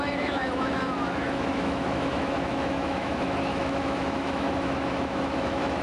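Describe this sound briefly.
A large engine running steadily at one speed, a constant low hum over city street noise.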